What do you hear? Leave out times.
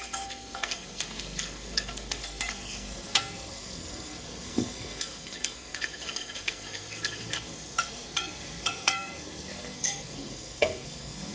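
Steel spoon scraping and tapping ground masala paste out of a stainless steel mixer-grinder jar into an aluminium cooking pot, with many short metallic clinks, some ringing briefly.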